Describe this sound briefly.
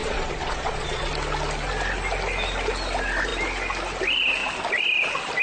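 Birds calling over the steady rush of flowing water.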